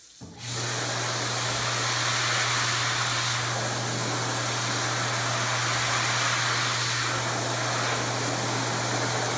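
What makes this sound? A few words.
hand dryer tap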